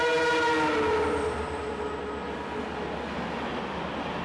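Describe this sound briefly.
WDP-4D diesel locomotive sounding a long, steady multi-tone horn as it approaches at speed.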